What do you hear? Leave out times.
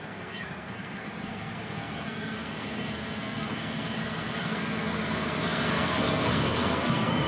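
Heavy diesel equipment running at the re-railing.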